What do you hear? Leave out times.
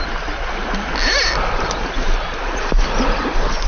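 River Suir running high and fast, a steady rush of flowing water, with gusts of wind rumbling on the microphone. A few short, high-pitched sounds cut through it.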